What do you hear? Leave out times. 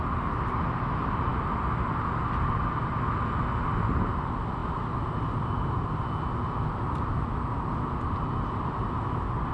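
Steady wind noise buffeting the microphone, over a constant low background hum.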